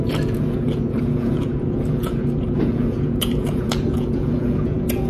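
Crisp tostada being bitten and chewed: sharp crunches come every second or so, a few close together near the end. A steady low hum runs underneath.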